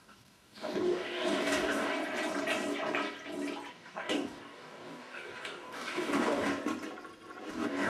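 Toilet flushing: a loud rush of water starts about half a second in and swirls down the bowl, eases off about halfway through, then surges again near the end.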